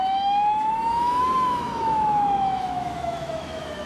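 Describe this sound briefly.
Emergency vehicle sirens.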